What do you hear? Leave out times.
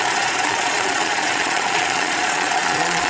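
Hightex flatbed single-needle lockstitch sewing machine, with wheel and needle feed and a driven roller presser foot, stitching through leather at a steady run.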